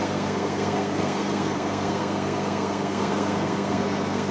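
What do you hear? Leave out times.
LCD-separating freezer machine running with a steady mechanical drone and low hum, its refrigeration unit working continuously.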